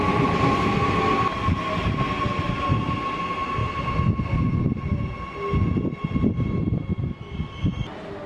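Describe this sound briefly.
Adelaide Metro 4000-series electric multiple unit running into the station past the platform: wheels on the rails and a whine from the electric drive that slides down in pitch.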